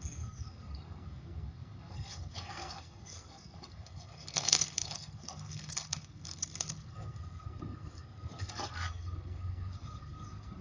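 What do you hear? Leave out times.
Hands tearing and breaking crisp deep-fried aloo kachoris: rustling and crackling of fried pastry.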